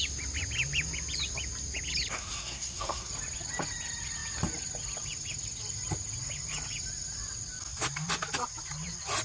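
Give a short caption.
Chickens clucking.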